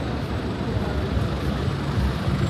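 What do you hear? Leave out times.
City-street traffic noise: a steady low rumble of vehicle engines and road noise, with no distinct events.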